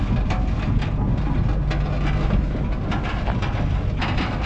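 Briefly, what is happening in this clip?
1917 Fowler BB steam ploughing engine working.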